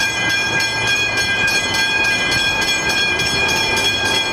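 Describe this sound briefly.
Road traffic passing.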